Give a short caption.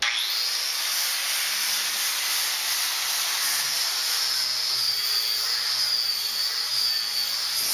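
Milwaukee 4.5-inch angle grinder with a 50-grit aluminum oxide sanding disc grinding a plain steel sheet.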